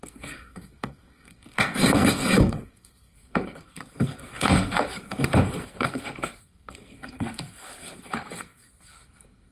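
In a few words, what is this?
box cutting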